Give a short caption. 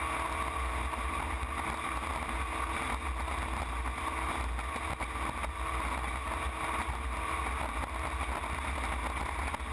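A tunnel-hull racing jet boat's engine running steadily at high power, heard from the open cockpit over a constant rush of wind and water.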